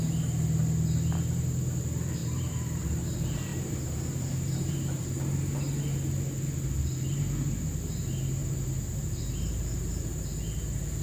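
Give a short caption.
Night-time insect chorus: a steady high trill.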